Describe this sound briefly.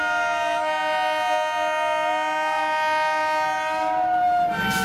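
Railway horn sounding one long, steady chord of several notes, its pitch wavering slightly.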